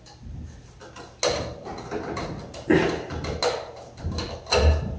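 Screwdriver tightening a grounding screw on a lamp holder: several faint clicks and scrapes of the tip turning in the screw head, a second or so apart.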